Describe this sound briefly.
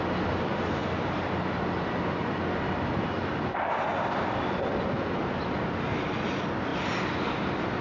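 Steady drone of engines and traffic across a construction site.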